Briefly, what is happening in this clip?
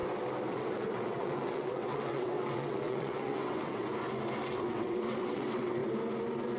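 A field of sport mod dirt-track race cars with V8 engines running laps together. The combined engine note swells and falls away in slow sweeps as the pack goes around the oval.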